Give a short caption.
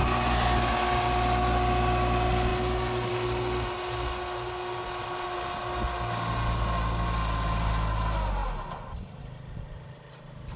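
Kubota 21 hp mini tractor's diesel engine running steadily as it pulls a seed drill, loud close by and fading as it moves off.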